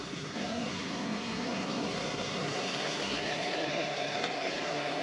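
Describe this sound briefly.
Dirty Hand Tools 25-ton log splitter's 6.5 hp Kohler engine running steadily.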